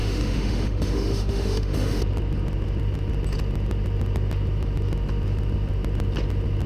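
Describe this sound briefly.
A combustion engine running steadily at one speed.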